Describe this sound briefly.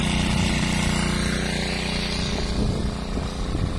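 Small petrol engine of a portable water pump running steadily while it pumps water through a hose to fill a trough.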